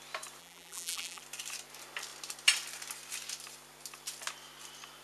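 Thin sheets of craft transfer foil crinkling and rustling as they are handled and lifted off a card, with small clicks and taps as a corded foil pen is pressed onto the foil. The loudest crackle comes about two and a half seconds in.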